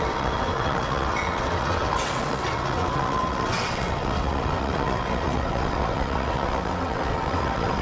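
Union Pacific diesel locomotives and double-stacked container well cars of a freight train passing close by, loud and steady: the locomotive engines running as they go past, then the steady noise of the cars' wheels on the rails.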